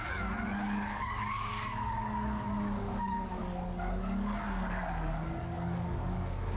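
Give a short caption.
A car engine revving up and down over long stretches while its tires squeal in a street-takeover burnout, with crowd voices over it.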